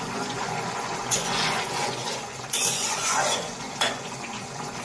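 A metal spoon stirring curry in a steel kadai, knocking sharply against the pan three times, the last knock the loudest, with some scraping between. Under it is a steady hiss of the curry simmering on the gas burner.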